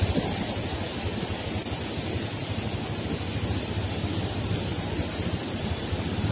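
Bicycle rolling along a wet road strewn with mud and stones, water running across it: a steady low rumble of tyres on the wet surface, with a few short high squeaks and clicks in the second half. The sound drops out briefly near the end.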